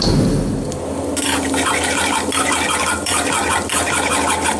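Steel wok spatula scraping and clinking against a steel wok, stirring minced garlic frying in hot oil. The irregular scrapes start about a second in.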